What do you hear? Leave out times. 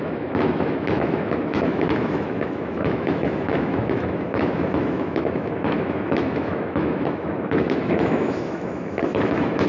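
Many fireworks and firecrackers going off at once in the distance: a dense, unbroken string of bangs and pops over a steady din of blasts.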